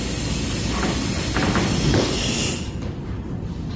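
A steady hiss that cuts off suddenly about two and a half seconds in, leaving only quiet room tone.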